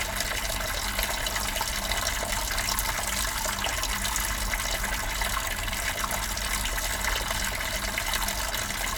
bad freienwalde/oder: kurfürstenquelle - the city, the country & me: fountain
fountain
the city, the country & me: december 31, 2014